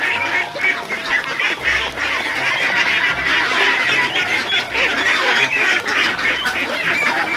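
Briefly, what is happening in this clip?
A large flock of domestic ducks feeding together, calling and chattering continuously, with a dense rapid clatter of bills pecking feed off corrugated metal sheets.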